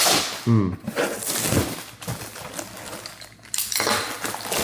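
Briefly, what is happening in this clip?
Packaging being opened and handled: crinkling and rustling in irregular bursts.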